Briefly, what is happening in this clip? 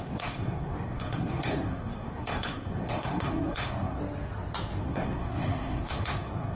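Plastic xiangqi pieces clacking together in a player's hand: sharp, irregular clicks, some in quick clusters of two or three.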